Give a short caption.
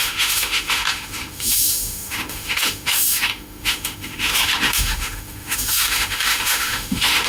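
A sheet of creased origami paper rustling and crinkling as its folds are reversed by hand, mountain folds pushed into valley folds and back. It is soft and irregular: bursts of crackling and swishing with brief pauses between them.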